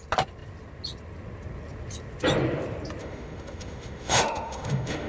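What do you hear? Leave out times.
Handling noises.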